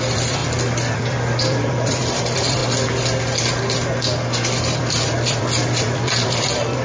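Coin pusher machine running: a steady low hum from its pusher drive, with light scattered clinks of quarters shifting on the playfield and one sharper clink about five and a half seconds in.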